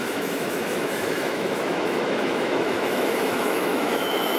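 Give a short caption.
Rhaetian Railway metre-gauge regional train, red Einheitswagen coaches hauled by a Ge 4/4 II electric locomotive, rolling past with a steady rumble of wheels on rail that slowly grows louder.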